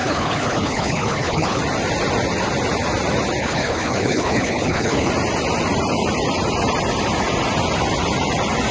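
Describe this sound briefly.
Small stream rushing and splashing over rocks close to the microphone, a steady, even rush of water.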